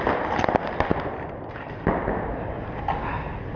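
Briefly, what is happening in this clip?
Pump paintball markers firing.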